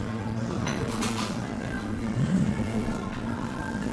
Flugplatz Helgoland (HGL), Düne, Helgoland, Deutschland - flughafenrestaurant helgoland
flughafenrestaurant helgoland, düne 13, 27498 helgoland